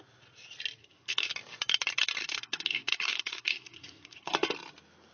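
Aluminium drink cans, holed by airsoft BBs, being handled and set down on a wooden table. Two knocks early, a dense run of rapid metallic clinks and rattles in the middle, and two more knocks near the end.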